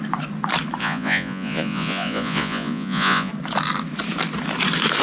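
Dogs crunching and chewing dense freeze-dried lamb liver treats: a scatter of short, sharp crunches, busiest near the end.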